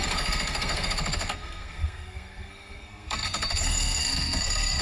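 A 125 cc two-stroke kart engine being push-started, firing in two rapid rattling bursts: the first ends about one and a half seconds in, the second starts a little after three seconds, with a quieter spell between.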